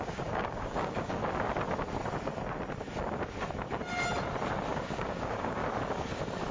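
Moving passenger train heard from an open coach doorway: steady rumble and clatter of wheels on the rails, with wind rushing past. A brief horn toot sounds about four seconds in.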